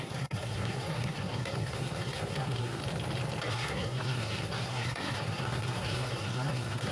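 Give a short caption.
Chicken thighs sizzling and bubbling steadily as they deep-fry in hot oil in a stainless steel saucepan, over a low steady hum. A few sharp clicks of metal tongs on the pot break in as the pieces are turned and lifted out.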